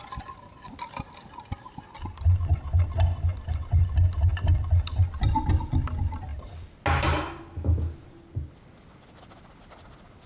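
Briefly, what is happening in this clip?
Hand whisking in a glass bowl: a wire whisk clinking and scraping against the glass.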